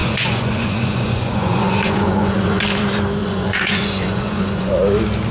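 Scattered sharp clicks and pops, irregular and brief, over a steady low electrical hum.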